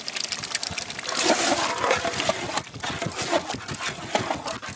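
A ladle stirring curd into a thick masala in a large metal pot: wet squelching with ladle scrapes, louder from about a second in.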